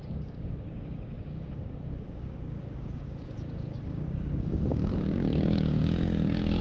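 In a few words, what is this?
engine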